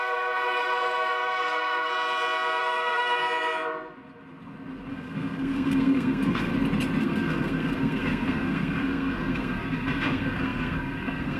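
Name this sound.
freight train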